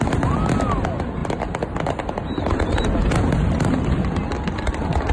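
Aerial fireworks display: a rapid, continuous run of sharp bangs and crackling shell bursts over a low rumble, with a short whistle rising and falling about half a second in.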